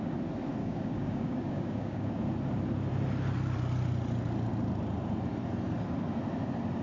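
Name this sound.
truck engine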